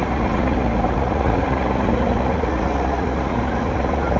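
Steady low drone of motor-vehicle engines, with a constant humming tone underneath.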